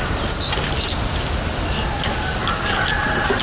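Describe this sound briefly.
Village farmyard ambience: chickens clucking.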